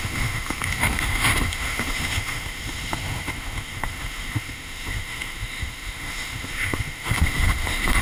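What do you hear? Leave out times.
Mountain bike descending a dirt singletrack: wind buffeting the camera microphone, tyres on the trail and the bike rattling over bumps.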